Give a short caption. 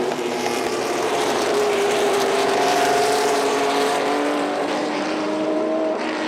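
Several racing Porsche 911 flat-six engines running together as a pack of cars drives past and away on track.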